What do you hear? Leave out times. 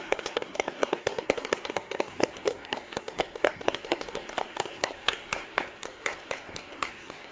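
Audience applause.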